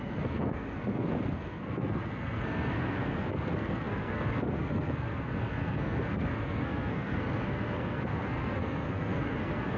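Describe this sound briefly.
Steady road and wind noise inside a car cruising along a motorway.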